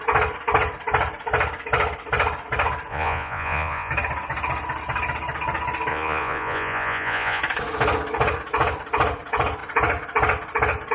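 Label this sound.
tractor engine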